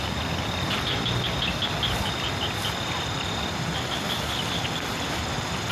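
Crickets chirping: a steady high trill with runs of short rapid chirps at the same pitch, over a faint even hiss.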